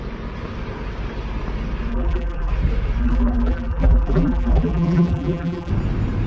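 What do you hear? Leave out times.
Street ambience with a steady low rumble, broken by scattered short knocks and clatters as curbside junk is handled.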